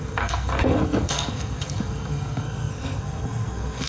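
Pot of water at a rolling boil, a steady low bubbling with a few light clicks. Near the end, dry elbow macaroni starts pouring into the boiling water with a sudden loud hiss.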